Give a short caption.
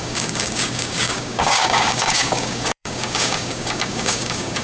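Hands pressing and rolling soft bread dough on a bamboo cutting board.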